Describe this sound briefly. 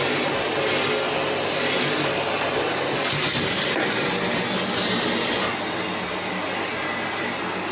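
Miele C3 canister vacuum cleaner running steadily.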